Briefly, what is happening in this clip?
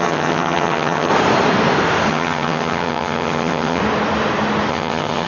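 Double-stack intermodal freight cars rolling across a steel railroad overpass: a steady noise of wheels on rail.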